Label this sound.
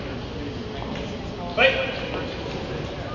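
voices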